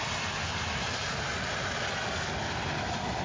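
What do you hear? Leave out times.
Blue Angels F/A-18 Hornet jet engines, a loud continuous jet noise of a low pass overhead. The noise carries a higher, hissing roar early on.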